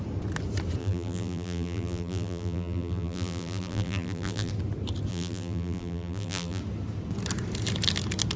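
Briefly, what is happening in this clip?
Steady low hum of a supermarket.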